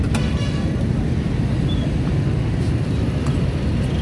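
Steady low rumble of street traffic, with a few short sharp clicks about half a second in and again near the end.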